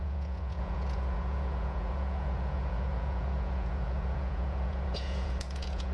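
Steady low hum, with a short cluster of small metallic clicks and taps about five seconds in as a tiny drive screw falls into the open laptop's case.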